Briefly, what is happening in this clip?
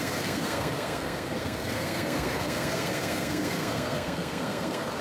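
Small Baltic Sea waves breaking and washing up the sand.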